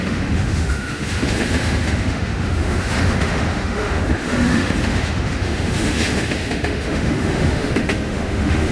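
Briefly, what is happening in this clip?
Intermodal freight train rolling past close by, double-stack container cars and trailers on flatcars: a steady loud rumble of steel wheels on the rails, with clicks as the wheels cross rail joints.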